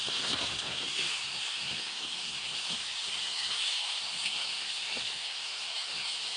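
Steady high-pitched outdoor hiss of an insect chorus, with a few faint ticks.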